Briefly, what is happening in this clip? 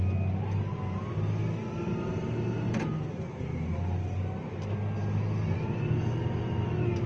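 Caterpillar 950G wheel loader's diesel engine running under load, heard from inside the cab, its revs and a high whine rising and falling in cycles as the loader works.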